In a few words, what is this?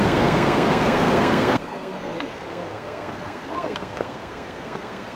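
river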